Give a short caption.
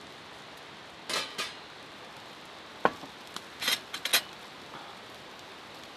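Steady hiss of rain.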